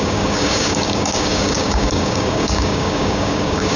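A few scattered keystrokes on a computer keyboard, isolated clicks about every half second to second, over a faint steady background hiss.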